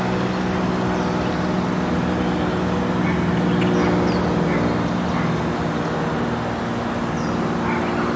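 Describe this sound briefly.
Steady low hum of an idling engine, with faint short high chirps now and then.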